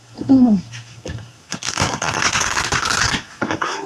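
A deck of oracle cards being shuffled by hand: a rapid run of card flicks lasting about a second and a half, with a few single card taps after it.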